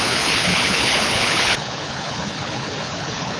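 Dense, steady hiss of a heavy hailstorm pelting a street. It cuts off abruptly about one and a half seconds in, and a quieter steady noise of heavy rain and floodwater follows.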